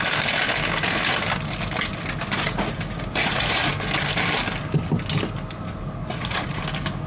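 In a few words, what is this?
plastic bag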